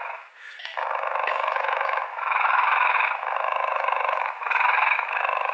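Recorded cheetah purr played from the sound unit of a stuffed toy cheetah. A fast pulsing buzz, thin and without bass, swells and eases about once a second with each breath, with a short break about half a second in.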